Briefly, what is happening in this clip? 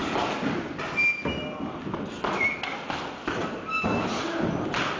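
Punches landing on a hanging heavy punching bag.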